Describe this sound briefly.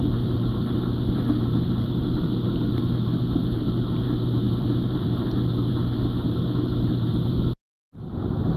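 Steady low motor hum with a wash of water noise, typical of a reef aquarium's pumps and water circulation.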